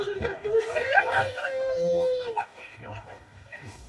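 A dog howling in one long held note over excited voices, the howl ending a little past halfway.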